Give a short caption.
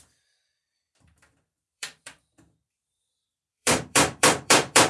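Rivets being hammered in a wooden dory's planking.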